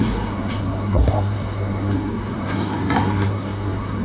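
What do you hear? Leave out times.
Steady low hum, with a few sharp clicks and knocks as the beaters of a Bosch hand mixer are fitted into the mixer and handled over a steel mixing bowl; the mixer is not yet running.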